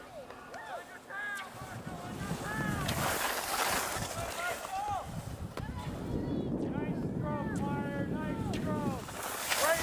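Spectators shouting and calling out encouragement to passing cross-country skiers, in short raised-voice calls through most of the stretch, with a burst of hiss about three seconds in.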